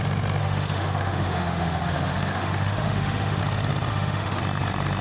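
Tractor's diesel engine running steadily under load as it pulls a trailer loaded with soil.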